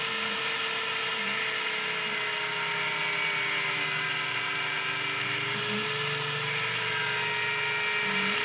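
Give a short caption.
Electric angle grinder with a thin cutting disc running at steady speed, grinding at a stainless-steel wire fish hook.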